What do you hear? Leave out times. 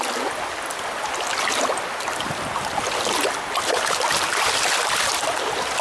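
Creek water splashing and sloshing, with gravel rattling, as hands dig under a rock and swirl a plastic gold pan in a shallow stream.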